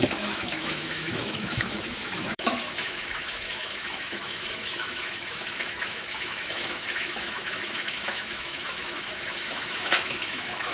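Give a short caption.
Water running steadily.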